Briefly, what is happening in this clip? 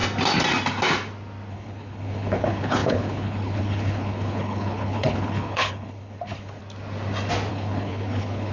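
Metal spoon stirring, scraping and clinking against a stainless steel frying pan of thick spinach and meat curry. Scattered knocks.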